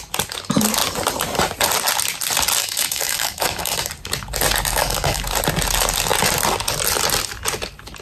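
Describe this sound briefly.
Plastic packaging bags crinkling and tape being picked and peeled as fingers work at the bagged items in a cardboard box.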